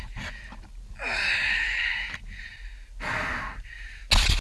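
A mountain biker breathing hard, with three long, heavy exhalations over a steady low wind rumble on the microphone. A loud short burst near the end cuts off suddenly.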